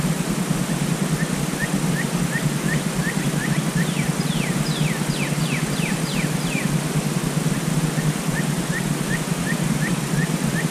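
Turkey calling: a run of short yelping notes, about three a second. In the middle comes a louder series of sharply falling notes, and near the end more short notes.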